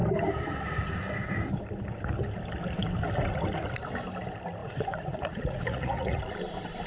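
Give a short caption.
Scuba diver breathing through a regulator, heard underwater.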